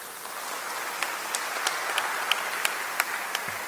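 Lawmakers applauding: a patter of many hands clapping that builds gradually.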